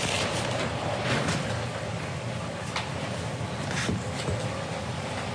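Courtroom room noise: a steady low hum with scattered rustles and soft knocks as a wheelchair is pushed across the floor and up to a table.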